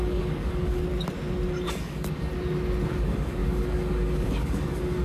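Steady low rumble inside the cabin of an Airbus A320 taxiing, its IAE V2500 engines running at low power, with a faint steady hum that comes and goes. A few sharp light knocks sound through it.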